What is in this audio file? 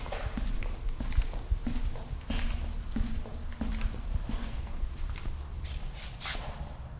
Footsteps sand and marble
Footsteps in ground exterior and marble in interior.
footsteps, walking, walk, crunch, steps, gravel, footstep, step, interior, pasos, foley, grava, arena, tierra, sand, feet, marmol, foot